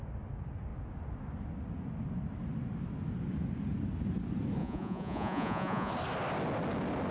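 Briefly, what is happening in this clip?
BAC TSR2's two Bristol Siddeley Olympus afterburning turbojets at take-off power: a steady jet rumble that builds.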